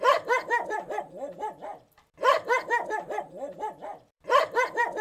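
Dog barking in three rapid runs about two seconds apart, each run a quick string of barks that starts loud and tails off.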